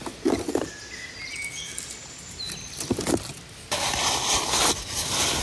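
Dry grass tinder and sticks rustling and crackling in a few short bursts as they are pushed into a teepee of firewood, with faint bird chirps between them. About three and a half seconds in, a louder steady rustling starts, with crinkles of paper tissue being handled.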